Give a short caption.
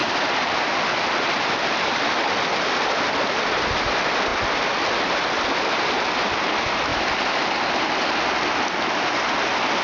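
Muddy floodwater of the swollen Dadès River rushing steadily, a constant even noise.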